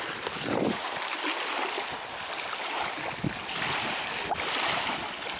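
Wind buffeting the camera microphone over small waves lapping at a lagoon shore, a steady rushing noise. A few short knocks from handling, the sharpest a click about four seconds in.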